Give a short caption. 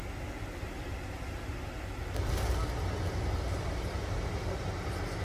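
Engine and road noise inside a moving coach bus: a steady low rumble that swells and eases.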